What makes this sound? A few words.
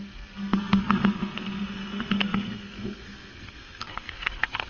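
clock handling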